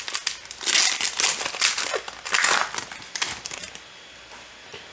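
Foil wrapper of a football trading card pack being torn open and crinkled in the hands, a rapid run of crackles that stops about three and a half seconds in.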